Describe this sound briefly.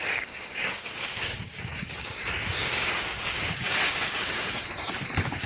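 Dry fallen leaves crunching and rustling in uneven bursts as feet move through them.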